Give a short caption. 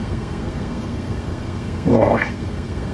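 Orange-and-white domestic cat meowing.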